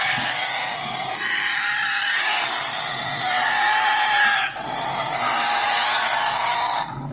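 African grey parrot chicks in the nest box giving a harsh, continuous chorus of calls, with brief breaks about four and a half seconds in and near the end.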